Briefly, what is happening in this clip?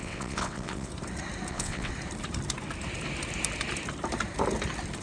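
Wood fire crackling in a fireplace: faint, irregular small pops and snaps over a low rumble.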